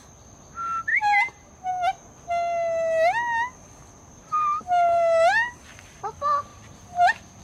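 A green leaf held against the lips and blown like a reed, sounding a run of clear, whistle-like notes. Short notes alternate with two long held ones, and each long note slides upward at its end.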